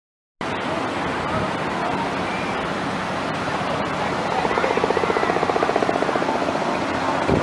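Seaside beach ambience starting about half a second in: a steady wash of ocean surf with faint voices of beachgoers. A rapid pulsing sound swells in the middle, and a single sharp knock comes near the end.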